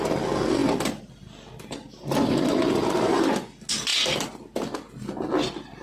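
Shrink-wrap plastic on a cardboard box rustling and scraping as hands and a box cutter work at it: two stretches of rough scraping, then a sharp crinkling rip about three and a half seconds in, followed by a few light clicks.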